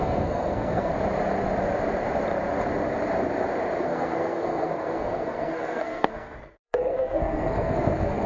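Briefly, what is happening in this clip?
Nissan Patrol on tractor-tread tyres churning through a muddy, water-filled rut, its engine working hard under load.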